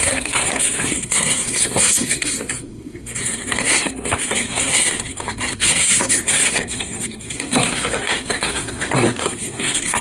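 A stack of thin printed paper sheets being leafed through by hand: soft, intermittent rustles and flicks of paper as sheet after sheet is turned, with a short lull about two and a half seconds in.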